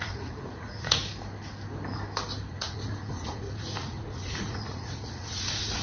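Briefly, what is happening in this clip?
A sheet of paper being folded in half and creased by hand: faint rustling with a few soft crackles and taps.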